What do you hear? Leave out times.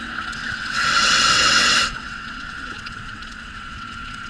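Underwater sound picked up by a diving camera: a steady hiss and bubbling of scuba divers' exhaled air.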